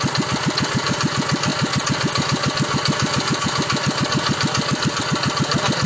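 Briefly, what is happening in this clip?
Honda GX-series single-cylinder four-stroke engine running steadily on its own, with an even, rapid firing beat.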